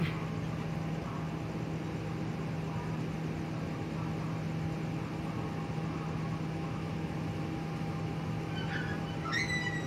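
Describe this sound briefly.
Passenger train being pushed slowly backwards past at shunting speed: a steady low diesel hum over the rolling of the coaches' wheels.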